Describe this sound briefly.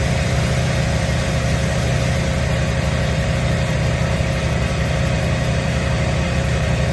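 Farm tractor's diesel engine running steadily at constant speed: a low, even drone with a faint steady whine above it.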